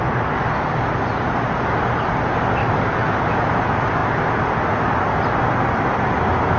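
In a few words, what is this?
ambient noise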